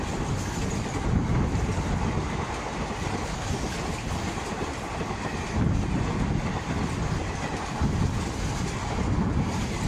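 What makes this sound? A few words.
passenger train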